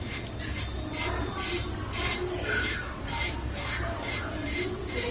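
Mühle R41 double-edge safety razor scraping stubble off a lathered scalp in quick, short strokes, about three a second.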